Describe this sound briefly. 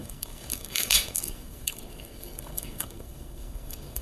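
Close-up chewing and mouth sounds of eating snow crab, with sharp clicks and cracks of crab shell being broken apart by hand.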